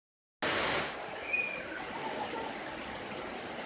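Heavy rain pouring steadily, starting about half a second in. It is louder and hissier for the first two seconds, then settles to a steady lower hiss.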